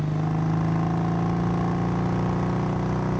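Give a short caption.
Sport motorcycle engine running steadily, its note shifting slowly in pitch.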